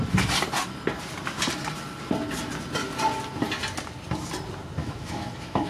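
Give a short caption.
Metal clanks and footsteps on a steel ladder and grille gate.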